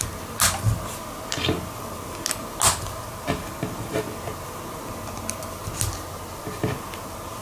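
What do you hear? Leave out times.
K'nex plastic rods and connectors clicking as they are handled and snapped together: irregular sharp clicks, a few louder snaps among them.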